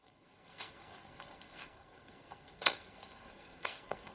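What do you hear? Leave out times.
Hand pruning shears snipping through plant stems.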